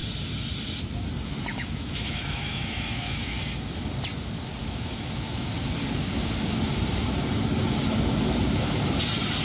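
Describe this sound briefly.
Glass edge seaming machine running, its motor-driven diamond wheels wet-grinding the upper and lower edges of a glass sheet at high speed: a steady, loud hissing machine noise.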